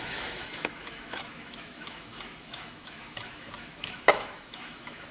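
Warmink mantel clock ticking steadily, with one louder knock about four seconds in.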